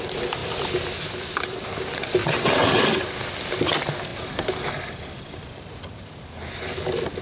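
Rustling and crackling of weeds and leaves brushing against a ghillie suit as someone crawls through dense brush, in uneven bursts with small snaps, loudest about two and a half seconds in.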